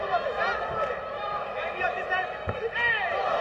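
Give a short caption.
Arena crowd shouting and cheering during a stand-up exchange of an MMA fight, many voices overlapping.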